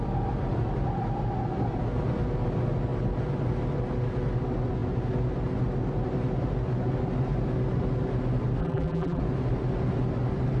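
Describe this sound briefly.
Car engine running hard at high revs as the car accelerates at high speed, heard from inside the cabin over steady road and wind noise. Its note climbs slowly.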